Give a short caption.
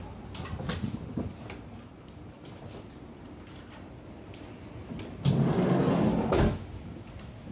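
Street ambience with a low, uneven rumble.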